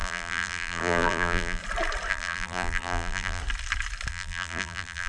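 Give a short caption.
Underwater sound heard through a submerged action camera during a freedive: a steady hiss and gurgle of water, dotted with many small clicks.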